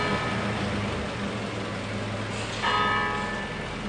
Cogollos Vega - Andalousie
Église de l'Annonciation
Granada, Andalucía, España, August 2015